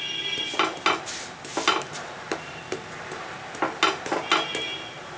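Wooden spatula knocking and scraping on a flat nonstick pan while pressing a cooking chapati. There are about ten irregular knocks, and a few of them leave a short metallic ring from the pan.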